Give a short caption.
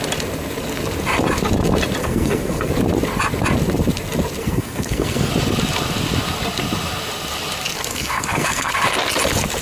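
Bicycle riding along a path with a Bouvier des Flandres puppy trotting alongside on a Springer spring-arm leash.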